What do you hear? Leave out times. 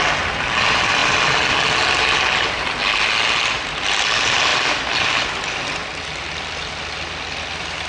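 Steam donkey engine letting off steam: a few short hissing blasts.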